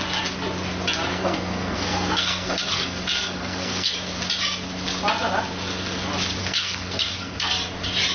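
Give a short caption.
Oil and vegetables sizzling in a large iron wok while rice is stirred and tossed through them with a long metal ladle, the ladle scraping the pan in quick repeated strokes. A steady low hum runs underneath.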